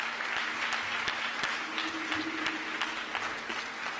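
Audience applauding with many hands clapping. The clapping thins out toward the end.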